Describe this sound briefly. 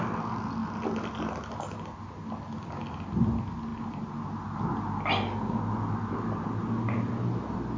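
A man drinking beer from a glass and swallowing, quietly.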